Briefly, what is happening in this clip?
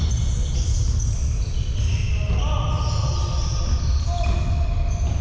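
Basketball game in a sports hall: many short, high-pitched sneaker squeaks on the court floor, a ball bouncing, and players' voices, over a steady low hum.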